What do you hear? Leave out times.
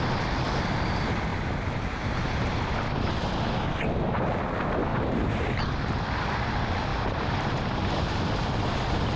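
Wind buffeting a GoPro's microphone on a moving car, over a steady rumble of road and tyre noise.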